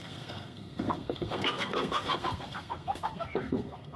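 Chickens clucking in a quick run of short calls, one of them a brief falling squawk, with a sharp knock near the end.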